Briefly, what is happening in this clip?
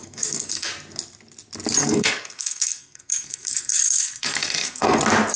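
1911 pistol being rapidly disassembled and reassembled by hand: a fast, irregular run of metallic clicks, scrapes and clatters as steel parts such as the slide, barrel bushing, recoil spring and slide stop come apart, are fitted back and are set down on a wooden table, with a few brief pauses.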